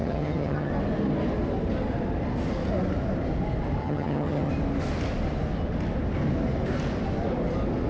Jasmijn, Leidschendam, Nederland - Leidschendam Shoppingmall
A recording of the renewed Shopping Mall of The Netherlands. Country's biggest shopping mall. Google earth still shows the old mall. Recording made with a Philips Voice Tracer with medium mic settings.